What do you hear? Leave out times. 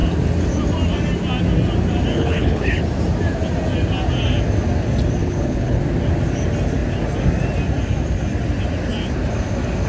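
A motor vehicle's engine running close by, a steady low drone, with people's voices over it.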